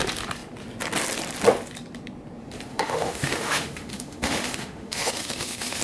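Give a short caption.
Plastic courier mailer bag and the thin plastic wrapping inside crinkling and rustling as a parcel is opened and unwrapped by hand, with a few brief lulls.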